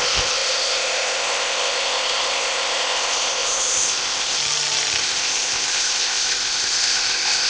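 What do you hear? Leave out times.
Corded angle grinder cutting a flat spot into the steel freewheel on a Razor MX650 rear hub. The motor's whine sags in pitch as the disc is pressed into the metal and climbs back when it eases off, several times over, above a harsh grinding hiss.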